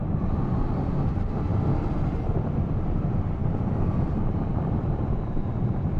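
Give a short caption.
Yamaha XSR900 motorcycle being ridden at road speed: its three-cylinder engine runs steadily under a constant rush of wind and road noise.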